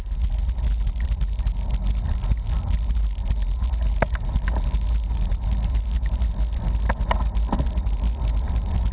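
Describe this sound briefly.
Wind buffeting a camera microphone on a road bicycle riding at speed: a loud, steady low rumble that flutters constantly, with a few faint ticks.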